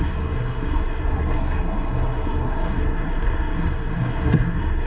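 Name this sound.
glove box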